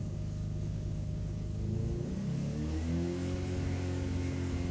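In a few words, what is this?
car engine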